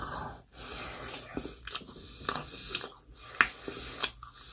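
A person biting into a slice of pizza and chewing it, with small crunches and clicks at irregular intervals.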